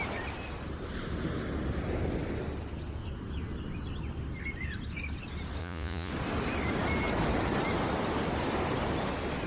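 Background nature soundscape: a steady rushing noise like wind or surf that swells and eases, with faint bird chirps in the middle.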